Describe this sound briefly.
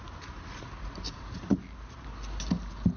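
Hand tools and metal A/C compressor clutch parts being handled on a bench: scattered light clicks and four short knocks.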